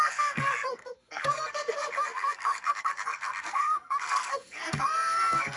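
2006 T.M.X. Tickle Me Elmo toy laughing on and off in a high-pitched recorded voice as its tickle routine makes it topple over, with a thump about half a second in and another about four and a half seconds in.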